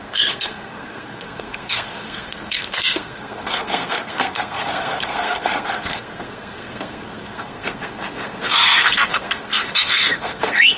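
Pet budgerigar chattering with short smacking "tsup" kiss sounds, then two quick rising chirps near the end.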